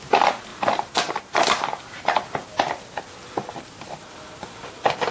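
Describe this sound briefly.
A fork scraping and tapping against a Mountain House food pouch and folding plastic bowls as food is scooped out.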